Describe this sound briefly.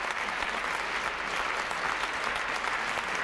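A large cinema audience giving a standing ovation: dense, steady applause from many hands clapping at once.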